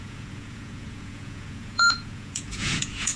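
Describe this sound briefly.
Yaesu FT1XD handheld radio's key beeps.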